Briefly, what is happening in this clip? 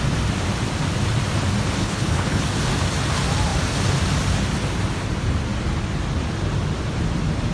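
Rifle Falls waterfall pouring down in a steady, loud rush of falling water.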